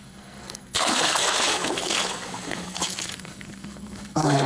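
Water splashing and sloshing beside a fishing boat as a hooked fish, tangled in the line, is brought in. The splashing starts suddenly and loudly about a second in, dies down, and comes again in a loud burst near the end.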